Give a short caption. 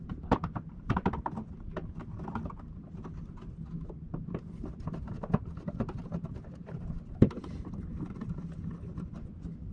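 Small clicks, taps and scrapes of a screwdriver driving the screws of a plastic switch wall plate.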